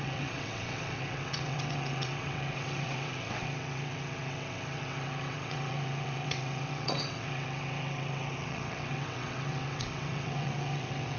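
A steady low mechanical hum with an even drone of overtones runs throughout, from a machine running in the background. A few light clicks and one sharper tap about six and a half seconds in come from tools and small parts being handled.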